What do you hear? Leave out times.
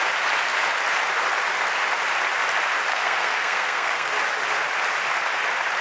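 A large audience applauding steadily.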